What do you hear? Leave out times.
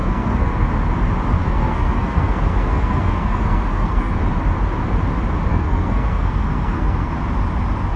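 Kyoto Municipal Subway Tozai Line 50 series electric train running at speed through its underground tunnel, heard from inside the car: a steady loud rumble of wheels on rail with a steady whine.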